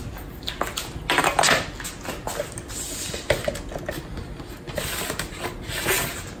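Tape measure and a metal rule handled on a sheet of MDF: a quick clatter of clicks and knocks about one and a half seconds in, a few single taps, then soft scraping as the rule slides across the board.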